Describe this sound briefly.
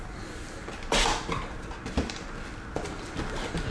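Plastic shrink wrap and foil trading-card packs crinkling and tearing as a box of football cards is unwrapped and its packs ripped open, in irregular rustles broken by sharp clicks and snaps.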